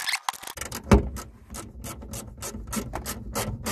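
Small clicks and scraping as screws are worked by hand into a plastic car speaker bracket, a few clicks a second, with one sharper knock about a second in.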